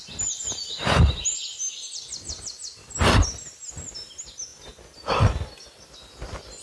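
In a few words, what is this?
breathing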